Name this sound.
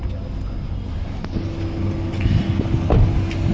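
car door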